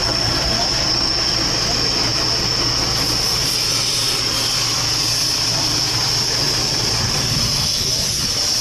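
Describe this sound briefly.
Diesel engine of a Mercedes-Benz 1823 boom truck running steadily, with a steady high-pitched whine over a low drone.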